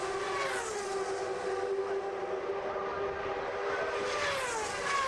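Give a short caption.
CART Champ Car race cars with turbocharged V8 engines passing at speed one after another, each high engine note dropping in pitch as it goes by, over a steady engine drone.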